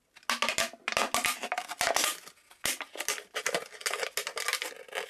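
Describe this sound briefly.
Swiss Army knife blade cutting into a thin plastic drink bottle.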